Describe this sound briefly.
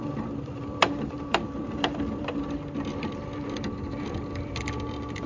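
SWF MAS-12 multi-needle embroidery machine tracing the design outline on a cap.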